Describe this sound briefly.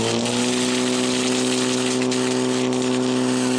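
Portable fire-pump engine running hard under full throttle while pumping water into the attack hoses.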